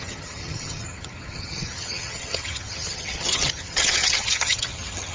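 Rustling and crinkling handling noise from a work glove on the rubber turbo intake hose, with a burst of crackles about three and a half seconds in and a few smaller ones after, over a low steady rumble.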